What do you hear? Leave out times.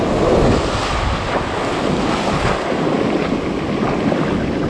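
Ocean surf washing onto a beach, with wind buffeting the microphone.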